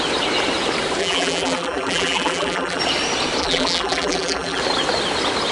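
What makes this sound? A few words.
stream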